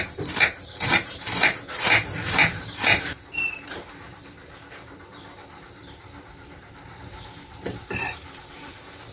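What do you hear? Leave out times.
A knife sawing through a tray of crisp baked kadayıf.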